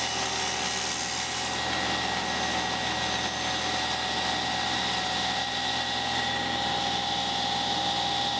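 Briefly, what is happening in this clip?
Table saw running with a steady whine.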